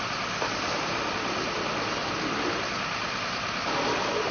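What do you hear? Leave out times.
A fire engine running.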